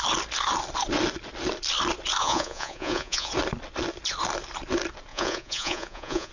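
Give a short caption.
A person chewing frosty, soft-frozen ice: a dense run of small, crisp crunches.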